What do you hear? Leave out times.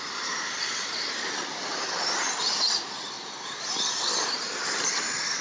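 Electric 1/10-scale short course RC trucks racing on dirt: their motors whine, rising and falling with throttle, over the steady hiss of tyres on the dirt.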